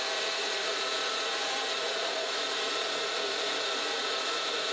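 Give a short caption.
Falberg portable band saw running with its electric motor while the blade cuts a curve down through a thick timber beam.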